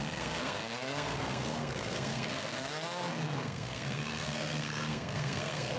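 Several demolition derby economy-compact car engines running together, revving up and falling back twice, over steady engine and tyre noise.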